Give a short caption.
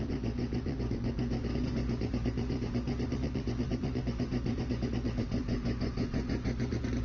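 Turbocharged Toyota MR2 race car's engine idling steadily just after being started, with a fast, even exhaust pulse.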